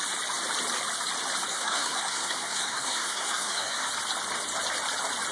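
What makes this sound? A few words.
hose water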